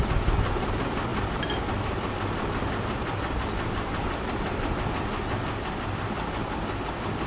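Steady low rumble with hiss over it, unbroken throughout, with one faint click about one and a half seconds in.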